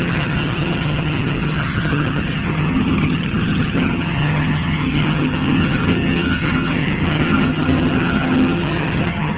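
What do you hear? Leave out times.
Several motocross bikes riding at speed, their engines revving up and down. Overlapping engine notes rise and fall in pitch.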